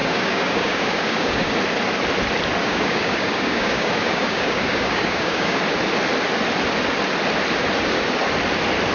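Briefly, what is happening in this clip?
Steady rush of a mountain river spilling over rocks into a pool.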